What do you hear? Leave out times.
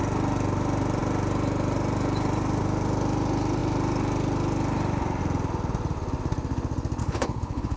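Lawn tractor engine running at a steady speed while driving, its throttle worked by a home-made foot pedal.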